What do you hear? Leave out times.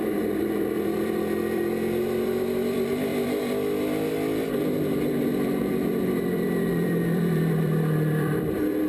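Race truck's engine lapping a short oval at racing speed.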